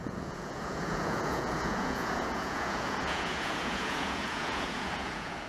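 Electric multiple-unit passenger train passing close by, a broad rushing rumble of wheels on rails that swells about half a second in, holds, and eases off near the end.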